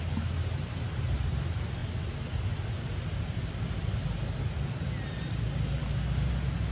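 Steady wind noise on the microphone: a low rumble under an even hiss.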